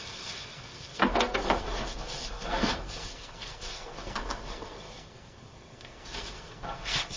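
Black sheet-metal stove pipe sections being handled and fitted together: a few knocks and scrapes of the pipe, about one and two and a half seconds in and again near the end.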